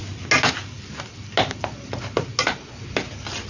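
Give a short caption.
Metal spoon clinking and scraping in a stainless steel bowl, stirring puffed rice into milk: irregular taps.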